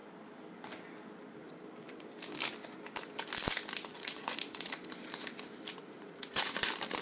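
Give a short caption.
Foil wrapper of a 2013 Rookies & Stars football card pack being torn open by hand.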